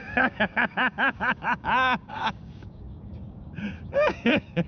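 A man laughing hard: a quick run of 'ha-ha' pulses for about two and a half seconds, a pause, then another short burst of laughter about four seconds in.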